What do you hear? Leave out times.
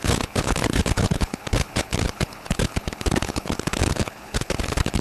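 Crackling radio static from an analog 5.8 GHz FPV video link, coming in bursts over a steady hiss and hum.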